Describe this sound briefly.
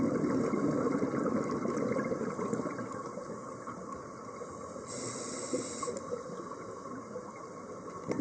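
Scuba diver's open-circuit regulator breathing underwater: a short high hiss on each inhalation and a longer rush of bubbles on each exhalation, about four breaths in a slow, even cycle.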